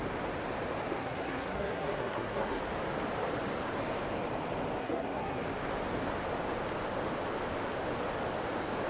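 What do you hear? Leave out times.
Shallow mountain creek rushing over rocks and logs: a steady, even rush of fast water.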